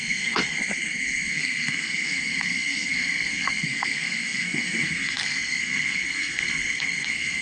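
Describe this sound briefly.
A steady, high-pitched chorus of wild animals, like insects and frogs.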